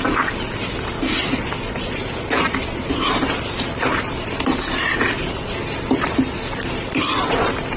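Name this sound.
stirring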